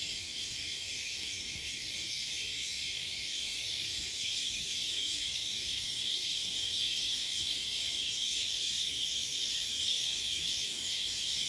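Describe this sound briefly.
Dense chorus of insects in tropical forest.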